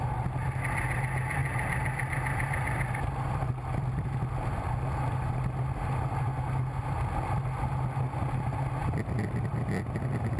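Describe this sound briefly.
Loud, steady wind rush on the microphone of a bike-mounted camera on a road bike descending at speed.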